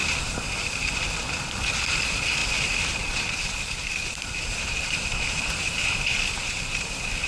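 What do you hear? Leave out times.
Skis sliding downhill over snow, a continuous hiss with a few light clicks.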